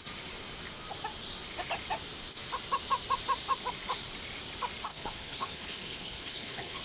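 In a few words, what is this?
chicken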